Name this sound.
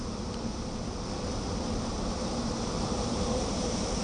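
train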